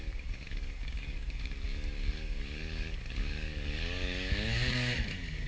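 A brief burst of TV-static hiss, then a Buran snowmobile's two-stroke engine revving up and down repeatedly as the machine labours in deep snow and bogs down.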